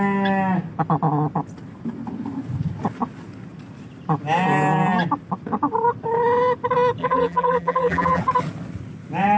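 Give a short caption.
Chickens calling.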